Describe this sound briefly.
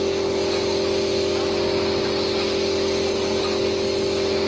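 Ten-station paper collating machine running: a steady mechanical hum with several constant tones and a hiss of air as its feeders lift sheets from each station.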